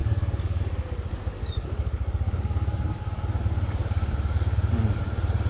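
Small motorcycle's engine running steadily under way, a rapid low pulsing, while an oncoming motorcycle and then a pickup truck pass close by through shallow floodwater. The rumble grows louder near the end.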